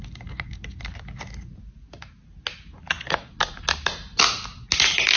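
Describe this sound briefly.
Phone unboxing by hand: plastic packaging and protective film being torn and peeled from a new iPhone box and phone, with scraping and handling. It comes as scattered short crackles and rustles.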